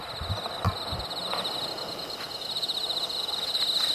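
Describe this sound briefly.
Aerial fireworks going off at a distance.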